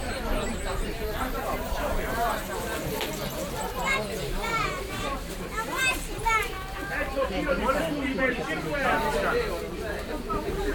alassio, via giovanni batista, weekly market
fruits, meats and vegetable sellers on the weekly market
soundmap international: social ambiences/ listen to the people in & outdoor topographic field recordings
25 July 2009, 18:20